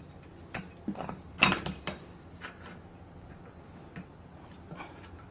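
Scattered metal clicks and knocks as a steel work rest is turned over and fitted onto a belt grinder's mount by hand, the loudest a little under one and a half seconds in.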